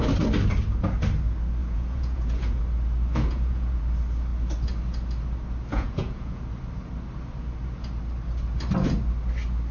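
Knocks and clatters of someone handling objects at a counter: a busy cluster at the start, then single knocks a few seconds apart, one loud one near the end, over a steady low hum.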